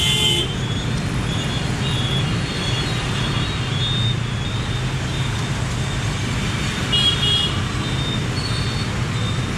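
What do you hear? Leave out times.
Steady street traffic noise.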